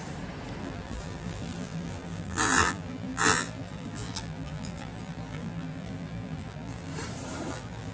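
Noodles slurped twice in short loud pulls about two and a half and three and a half seconds in, with light clicks of chopsticks against a small metal cup, over a steady low hum.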